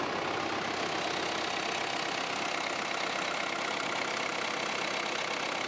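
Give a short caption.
Volvo BL61 backhoe loader's diesel engine idling steadily.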